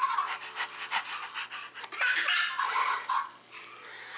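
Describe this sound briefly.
A toddler panting like a puppy in repeated quick breathy bursts.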